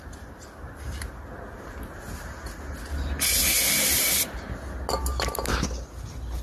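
Aerosol can of EGR valve cleaner sprayed at a removed diesel EGR valve in one hissing burst of about a second, about three and a half seconds in. A few sharp clicks follow.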